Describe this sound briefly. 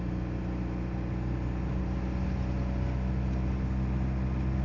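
Vehicle engine and road noise heard from inside the cabin while driving at a steady speed, a constant low hum.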